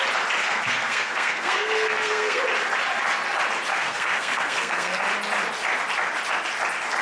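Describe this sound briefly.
A small audience applauding steadily.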